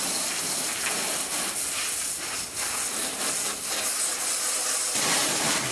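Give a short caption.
Pressure washer spraying a high-pressure water jet inside a cattle trailer, a steady loud hiss.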